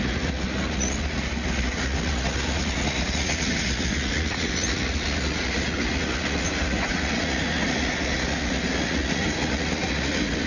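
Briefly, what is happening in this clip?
Freight train of covered hopper cars and tank cars rolling past slowly at close range: a steady rumble of wheels on rail.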